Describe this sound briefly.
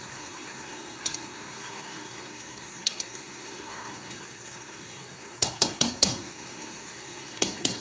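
Rice and beef pulao simmering in a metal pot with a steady bubbling hiss as the last of the cooking water boils off.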